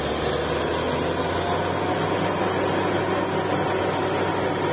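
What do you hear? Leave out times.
Truck-mounted borewell drilling rig running, its engine and air compressor giving a steady loud drone.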